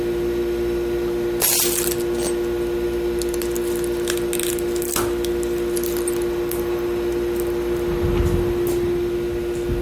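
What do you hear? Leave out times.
A steady low drone from the film's suspense soundtrack, holding one pitch throughout.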